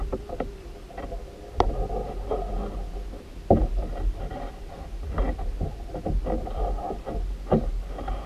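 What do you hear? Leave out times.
Twine being pulled tight and knotted around the wooden cross pieces of a pole grate, with scattered short knocks and rubbing as the sticks are handled and shift against each other.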